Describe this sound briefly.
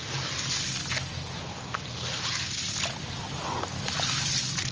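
Hands stirring crumbled cement and grit in a basin of water: continuous wet sloshing and swishing, with scattered gritty clicks as the crumbs grind and break up in the slurry.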